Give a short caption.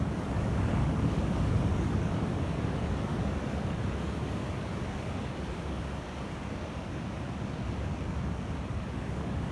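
Ocean surf breaking and washing up a sandy beach.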